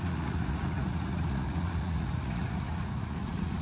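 Kubota DC-93 combine harvester's diesel engine and threshing gear running steadily as it cuts rice, a constant low hum under a broad mechanical rush.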